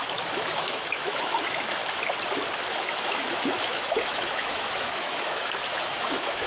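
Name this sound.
river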